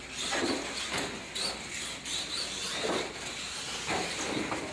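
Radio-controlled monster trucks running around the track: a steady motor and tyre noise with a faint high whine, broken by about four sudden louder bursts.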